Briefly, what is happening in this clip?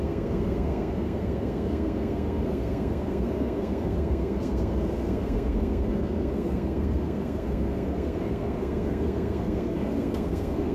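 Helsinki city tram running along its rails, heard from inside the car: a steady low rumble.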